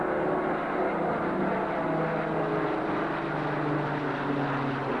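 Avro Shackleton's four Rolls-Royce Griffon V12 piston engines and contra-rotating propellers droning as the aircraft flies low overhead: a loud, steady drone of several tones.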